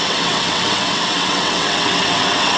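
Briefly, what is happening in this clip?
Three-spindle CNC wood lathe turning three wooden blanks at once, its spindles spinning while the turning blades cut the wood.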